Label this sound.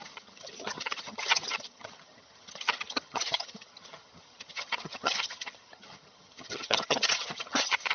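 water splashing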